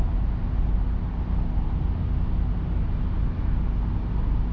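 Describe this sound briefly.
Steady rumble of a car driving on a highway, tyre and engine noise.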